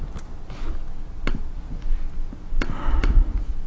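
A few separate clicks on a laptop, about four spaced a second or so apart, over a low steady room hum.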